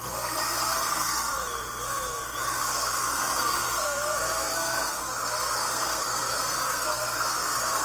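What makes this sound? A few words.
paint sprayer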